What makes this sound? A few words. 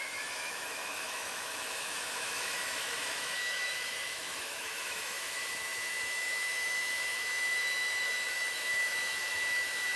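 air pump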